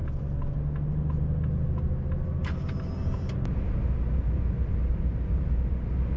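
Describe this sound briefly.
Cab noise of a Volvo FH540 truck on the move: the diesel engine drones steadily under road and wind noise.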